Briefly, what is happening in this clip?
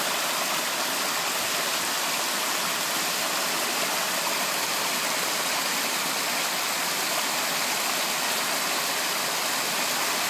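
Shallow stream rushing steadily over a rocky riffle.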